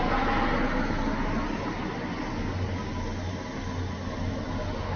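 Distant road traffic heard outdoors as a steady rumble and hiss, easing a little in the middle and swelling again near the end.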